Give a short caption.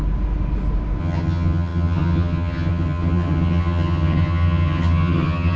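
Dubai Metro train interior.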